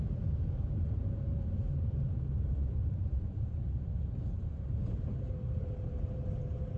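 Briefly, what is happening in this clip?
City route bus running along a mountain road, heard from inside the passenger cabin: a steady low rumble of engine and tyres with a faint held whine.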